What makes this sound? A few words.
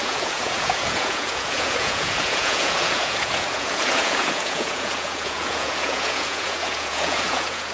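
sea waves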